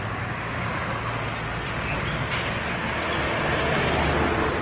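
Diesel cargo trucks passing close on a road: a low, steady engine drone with road and tyre noise, swelling around four seconds in as a second truck goes by near the microphone.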